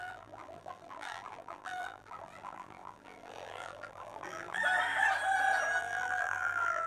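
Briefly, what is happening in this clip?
Roosters in a shed full of Black Australorp and desi chickens crowing again and again.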